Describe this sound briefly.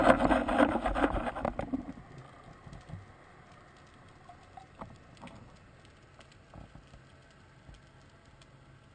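Underwater swishing and rustling with sharp clicks and knocks, heard through a waterproof camera housing on a speargun as the diver moves through the water. It comes in bursts.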